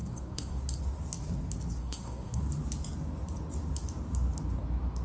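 Knitting needles clicking faintly and irregularly, several light clicks a second, as stitches are worked in a decrease row of the beret's pattern.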